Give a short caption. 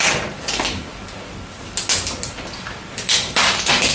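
Irregular clicks and short scrapes of hard plastic surprise-egg capsules being handled and twisted at the seam to open them.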